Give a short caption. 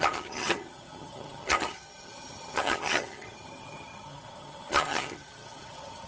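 Rebuilt Chevrolet engine being turned over in short jogs while finding the timing mark.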